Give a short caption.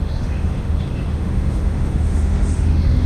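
Outdoor park ambience.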